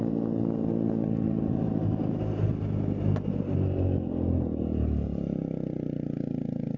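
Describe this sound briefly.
Motorcycle engine running steadily.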